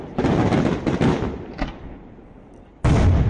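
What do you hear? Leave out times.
Daytime fireworks going off in sharp bangs.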